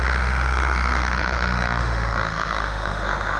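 Light aircraft piston engine running up at high power during pre-takeoff power checks, a steady drone whose pitch drops a little just past halfway.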